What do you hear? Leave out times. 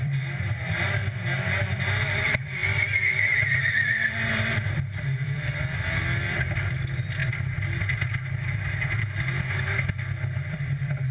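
Rally car engine heard from inside the cockpit, running hard under load on a special stage, its pitch rising and falling.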